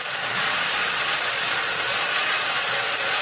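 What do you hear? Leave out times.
Belt-driven wood lathe running, with a hand gouge cutting into the spinning wooden blank: a steady motor hum and scraping of the chisel on the wood.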